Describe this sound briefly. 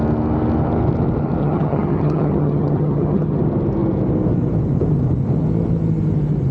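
Sport motorcycle engine running steadily at road speed, picked up by a camera mounted on the bike along with wind and road noise.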